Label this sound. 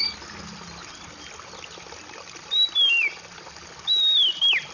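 songbird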